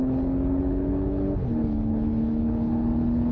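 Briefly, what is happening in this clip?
2016 Audi S5's supercharged V6 at full throttle, heard from inside the cabin, its pitch climbing steadily through each gear.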